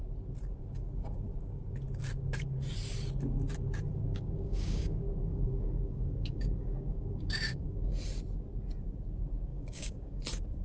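Panipuri being filled and eaten close to the microphone. Light clicks of a metal spoon against the crisp puri shells, brief crunching bursts as the shells crack, and chewing, over a low steady hum.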